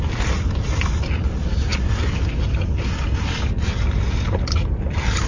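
People biting and chewing toasted sub sandwiches, with irregular crackles and crinkles of the paper wrapper, over a steady low hum.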